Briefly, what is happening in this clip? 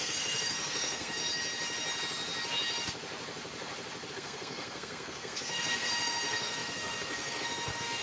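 Sawmill band saw running steadily.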